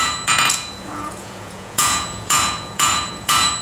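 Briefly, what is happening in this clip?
Hand hammer forging a red-hot steel blade on an anvil.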